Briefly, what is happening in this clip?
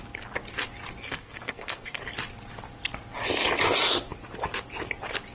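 Close-miked eating of malatang.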